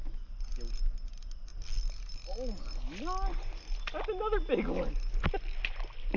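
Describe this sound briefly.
Indistinct voices in several short stretches over a steady low rumble.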